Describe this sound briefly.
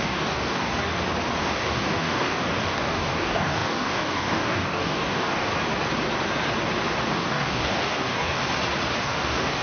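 Steady road traffic noise, a dense hiss with the low drone of vehicle engines passing on the road beneath an elevated expressway.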